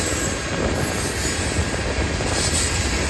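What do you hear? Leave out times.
Freight train cars rolling past.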